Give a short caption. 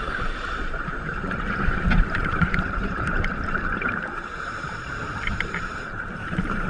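Scuba diving underwater: regulator breathing.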